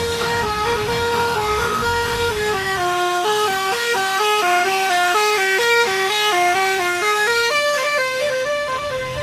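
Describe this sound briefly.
Tour-bus 'telolet basuri' multi-tone horn playing a quick tune.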